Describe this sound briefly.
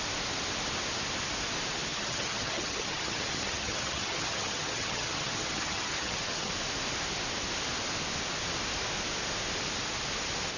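Loud, steady hiss of white-noise static, a fault in the recording's audio track rather than any sound in the hall.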